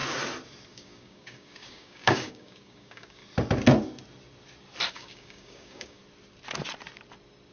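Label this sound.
drill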